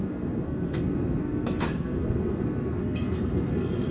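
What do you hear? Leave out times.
A metal ladle clinking sharply against a steel wok a few times, over the steady low roar of a commercial wok range.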